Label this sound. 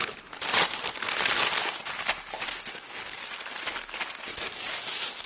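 plastic bag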